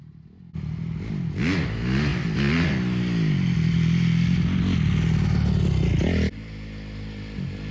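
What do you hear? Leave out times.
Honda CRF250R dirt bike's four-stroke single-cylinder engine revving hard as the bike accelerates past and away, the pitch climbing and falling through the gears, over several passes. The sound jumps abruptly in level a few times where clips are cut together.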